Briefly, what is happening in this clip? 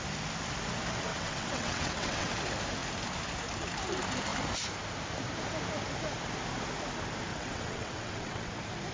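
Vehicle tyres hissing through slush and meltwater on a wet road, a steady wash of noise that swells and eases as traffic passes.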